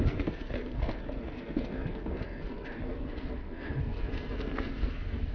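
Mountain bike rolling fast down a dirt trail: tyres rumbling over the ground and the bike rattling, with many small knocks and clicks as it hits bumps.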